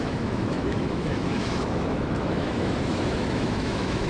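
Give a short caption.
Ocean surf breaking and washing up the sand, with wind buffeting the microphone.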